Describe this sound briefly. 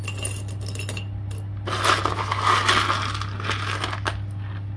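Small pieces of scrap metal clinking and clattering as they are handled and dropped, in bursts with quieter stretches between, over a steady low hum.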